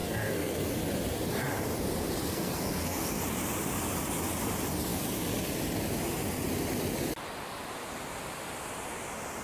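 Small waterfall rushing steadily, water pouring over a rock ledge into a pool. About two-thirds of the way through, the rush drops suddenly to a quieter, duller sound.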